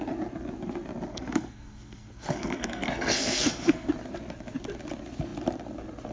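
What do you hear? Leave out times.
Plastic ball rumbling around the track of a cat's circular track-and-scratch-pad toy as a cat bats at it.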